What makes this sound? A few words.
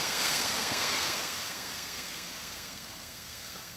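insects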